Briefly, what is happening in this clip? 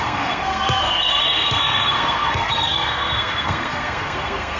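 Indoor volleyball hall ambience: a steady hubbub of voices with scattered ball thuds and brief high sneaker squeaks on the hardwood courts.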